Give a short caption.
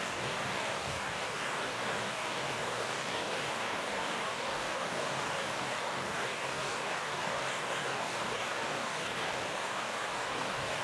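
Shallow creek water rippling steadily over rocks and stones.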